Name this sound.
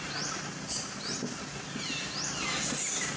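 bird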